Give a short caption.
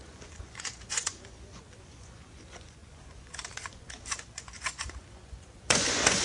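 Shotgun fire.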